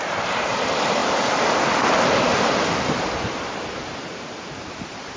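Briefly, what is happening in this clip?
Surf.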